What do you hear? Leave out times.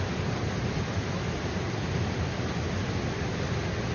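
Waterfall pouring into a rock pool: a steady, even rush of falling water.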